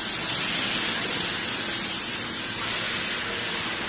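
Sesame-seed optical colour sorter running, giving a steady, high hiss.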